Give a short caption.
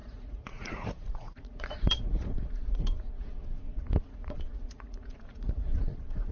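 Plastic spoon clinking, tapping and scraping against glass bowls in irregular strokes.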